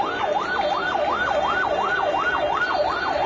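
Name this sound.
siren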